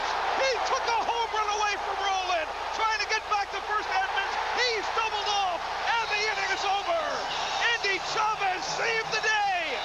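A man's excited radio play-by-play commentary on a baseball catch, carried on over a continuous crowd noise.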